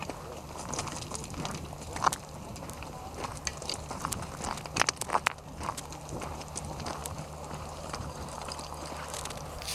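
Footsteps crunching on loose gravel and stones, irregular clicks and scrapes as several people walk, over a steady low hum.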